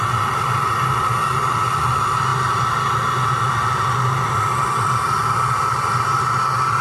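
Hand-held MAPP-gas torch burning with a steady hiss, its flame heating copper refrigerator tubing to brazing heat.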